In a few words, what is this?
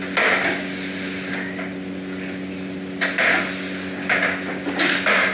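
broom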